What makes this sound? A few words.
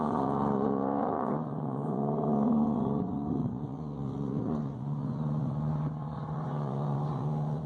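truck exhaust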